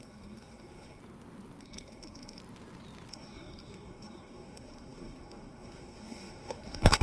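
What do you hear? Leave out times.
Low background with faint, short high chirps.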